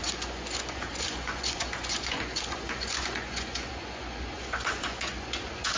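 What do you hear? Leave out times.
Socket ratchet clicking in quick runs of small sharp clicks as the new fuel pump's mounting bolts are tightened.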